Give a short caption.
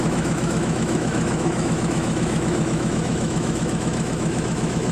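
Tractor engine running at an even speed as the tractor drives along.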